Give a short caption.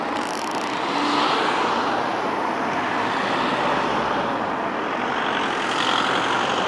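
Road traffic on a town street.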